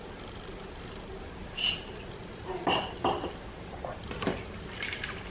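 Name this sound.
mug and spoon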